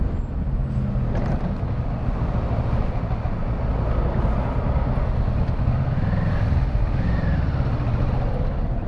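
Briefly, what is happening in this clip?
Kawasaki Versys 650 parallel-twin engine running under way in traffic, heard from the rider's seat along with wind rush and road noise.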